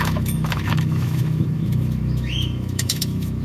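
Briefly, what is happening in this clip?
Steady low mechanical hum, like an engine running, under a few sharp metallic clicks as the oil-pan bolts are handled and fitted.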